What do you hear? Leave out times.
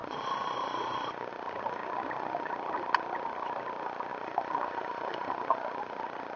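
Scuba regulator breathing heard through an underwater camera housing.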